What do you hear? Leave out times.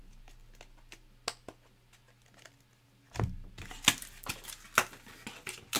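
Hands handling trading cards and their packaging on a tabletop.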